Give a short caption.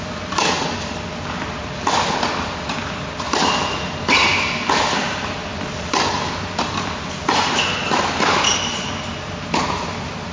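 Tennis balls being struck with rackets and bouncing on an indoor hard court during a backhand drill.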